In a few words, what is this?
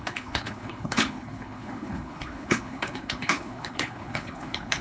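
utensils on bowl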